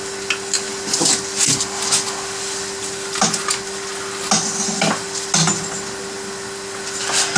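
Scattered small clicks and taps of hands handling a soldering iron, wires and small parts on a workbench, about a dozen in all, the sharpest about one and a half seconds in and near the middle. A faint steady hum runs underneath.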